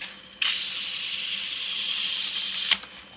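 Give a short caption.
Sanding a turned burl wood piece.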